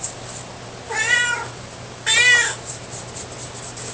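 A cat meowing twice, two short calls with the second one louder, each rising then falling in pitch.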